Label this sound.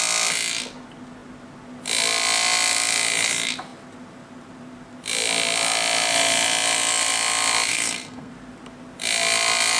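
pneumatic graver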